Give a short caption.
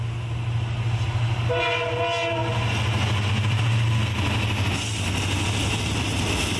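KTMB Class 25 diesel locomotive hauling the Petronas urea freight train, passing close with its engine running.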